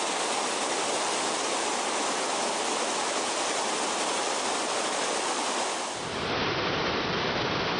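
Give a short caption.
Rushing water.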